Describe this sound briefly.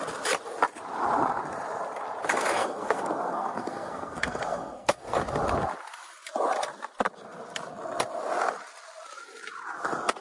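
Skateboard wheels rolling across a smooth concrete bowl, the rolling noise swelling and fading as the board carves up and down the walls.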